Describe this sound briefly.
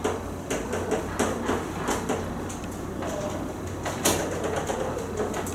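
Chalk writing on a chalkboard: a stream of quick, irregular taps and short scratchy strokes as figures are written. A low steady hum runs underneath.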